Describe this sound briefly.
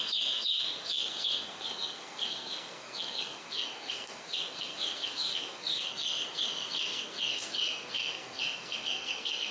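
Baby chicks peeping.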